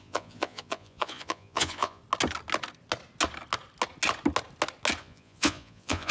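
A hammer striking a toy car over and over: sharp, uneven blows about three a second, some with a short ring.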